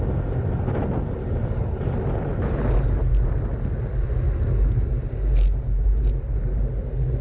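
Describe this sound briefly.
Wind buffeting the microphone of a handlebar-mounted action camera on a gravel bike, over a low rumble of tyres and frame vibration.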